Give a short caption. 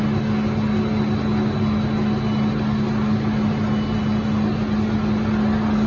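Erbatech open-width continuous textile washing range running: a steady machine hum with a constant low drone over an even wash of noise.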